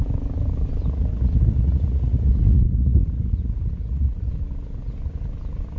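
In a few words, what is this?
boat engine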